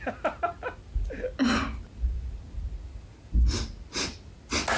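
A woman breathing heavily and sighing in exasperation, with a few short mumbled sounds in the first second and a sharp click near the end.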